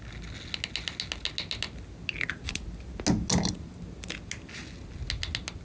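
Small fruit-shaped plastic containers being handled and twisted open, giving a quick run of ratchet-like plastic clicks about half a second in, one louder sharp click near the middle, and a few more clicks near the end.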